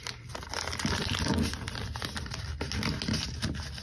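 A sheet of paper crinkling and rustling as it is folded and creased by hand, with many small crackles that are busiest about a second in.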